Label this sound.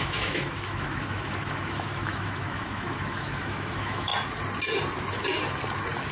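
water splash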